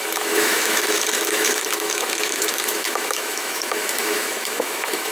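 Small clicks and taps of metal handle hardware, screws and a hand screwdriver being handled against a wooden drawer, with one sharp click about three seconds in. A faint steady hum runs underneath.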